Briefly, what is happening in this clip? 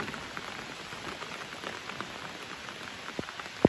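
Steady rain falling on a lake's surface, an even hiss of countless drops. A few sharper close knocks stand out.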